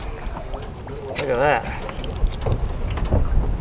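Low wind rumble on the microphone aboard a boat at sea, with a short faint voice about one and a half seconds in and a few faint knocks.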